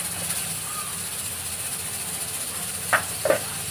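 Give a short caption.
Aluminium pressure cooker lid being worked off the pot.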